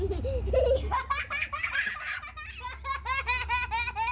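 Young children laughing: after a lower voice in the first second, a fast run of high-pitched giggles several times a second, over a steady low rumble.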